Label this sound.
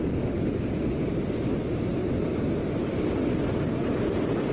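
surf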